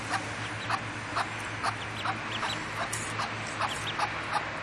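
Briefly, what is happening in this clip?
A hen and her brood of ducklings calling.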